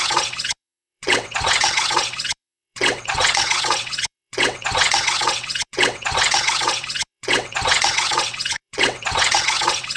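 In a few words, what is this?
water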